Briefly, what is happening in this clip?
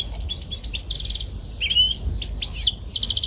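Wild-caught European goldfinch singing: long, almost unbroken runs of high twittering, fast trills and quick rising and falling notes, with only short breaks between phrases.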